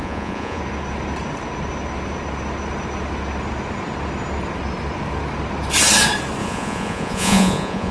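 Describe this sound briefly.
2018/19 New Flyer Xcelsior XD40 diesel bus idling at a stop.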